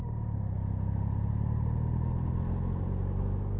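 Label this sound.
motorcycle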